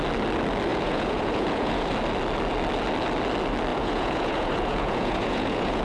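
Steady loud rushing noise of a subway station platform, even and unchanging, with no distinct clatter or passing train standing out.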